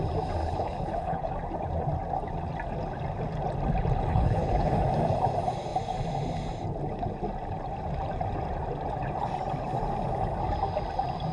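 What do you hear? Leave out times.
Scuba breathing heard underwater through a camera housing.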